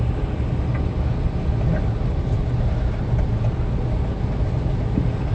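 A car driving slowly through shallow floodwater, heard from inside the cabin: a steady low rumble of engine and tyres in the water.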